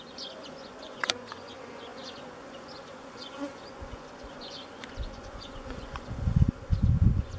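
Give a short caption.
Honeybees buzzing steadily from an open hive, with wooden knocks and scrapes as frames are pried loose and lifted.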